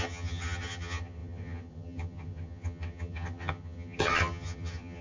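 Handling and snipping with a pair of scissors to cut off excess yarn: a stretch of rustling near the start, scattered small clicks, and a louder crunch about four seconds in.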